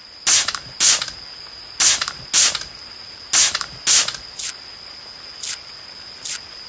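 Trigger spray bottle squirted about ten times in short, sharp sprays, most in pairs about half a second apart, the later ones fainter. A faint, steady high-pitched tone runs underneath.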